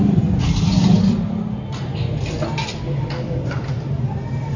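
A metal spatula scraping and clinking against steel serving trays, with a few short clinks in the second half, over a low hum of background voices.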